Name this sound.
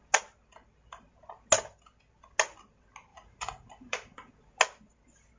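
chainsaw cover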